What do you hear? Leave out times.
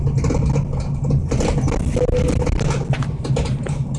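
Transit bus running down the road, heard from inside the passenger cabin: a steady low engine drone with frequent rattles and knocks from the bus body.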